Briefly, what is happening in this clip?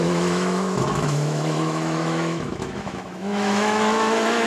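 Rally cars running flat out on a tarmac stage one after another. Each engine revs up and drops back with the gear changes and corners, with some tyre squeal.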